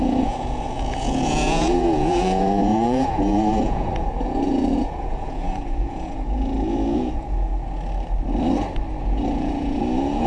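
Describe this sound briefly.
A vehicle engine revving up and down again and again.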